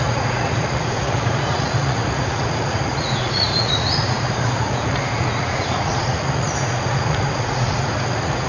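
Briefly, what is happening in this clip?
Forest ambience: a steady high-pitched drone of insects, with short bird chirps scattered throughout and a low steady hum underneath.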